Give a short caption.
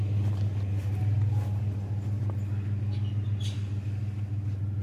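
Vehicle engine idling: a steady low hum that grows slowly fainter.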